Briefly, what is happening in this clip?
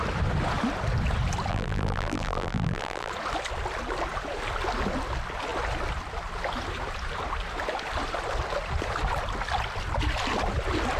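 Small waves lapping and splashing close by.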